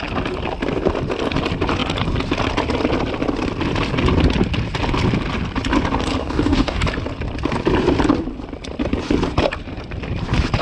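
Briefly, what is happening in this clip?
Wind buffeting an action camera's microphone as a Trek mountain bike descends a wet gravel and mud trail. Tyres crunch over loose stones, and many quick clicks and knocks come from the bike rattling over the rough ground.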